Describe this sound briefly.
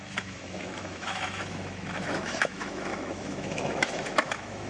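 Skateboard wheels rolling over rough asphalt, with sharp knocks and clacks as the board strikes the ground.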